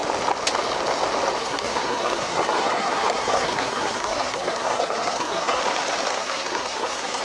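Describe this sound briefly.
Road noise heard inside a van driving on a rough, unpaved road.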